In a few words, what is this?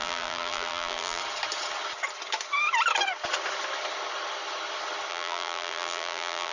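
knife cutting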